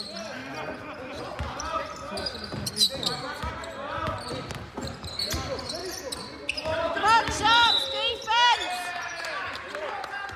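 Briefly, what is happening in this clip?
Live basketball play on an indoor wooden court: a basketball bouncing and thudding.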